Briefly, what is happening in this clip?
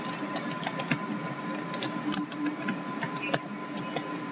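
Computer keyboard typing: quick, irregular key clicks over a steady electrical hum.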